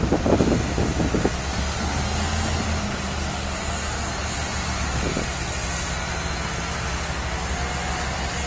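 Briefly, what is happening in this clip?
Crawler crane's diesel engine running steadily while it holds a steel barge section over a lowboy trailer.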